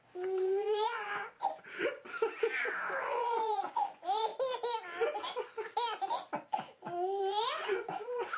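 A baby laughing hard in long, high-pitched peals, with brief pauses for breath.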